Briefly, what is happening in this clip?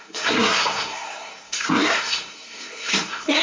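Bath water splashing and sloshing in a bathtub in several separate bursts as a baby moves and slaps at the water.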